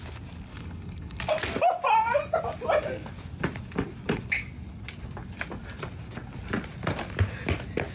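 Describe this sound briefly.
A shipping package being opened by hand: irregular rustling, crinkling and tearing of packaging, with scattered handling clicks and knocks.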